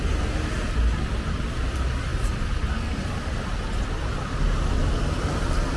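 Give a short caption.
Outdoor street ambience: a steady low rumble of road traffic.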